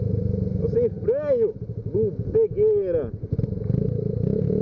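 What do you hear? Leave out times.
Yamaha Factor 150's single-cylinder engine running steadily under way, with wind and road noise.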